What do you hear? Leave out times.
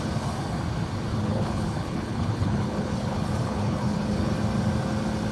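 Car engine running at a steady cruise, a constant low hum over road and wind noise.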